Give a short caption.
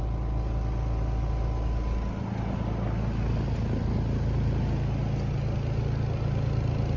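Trane XR14 3-ton heat pump outdoor unit running in cooling mode: its Alliance scroll compressor humming and its condenser fan blowing steadily.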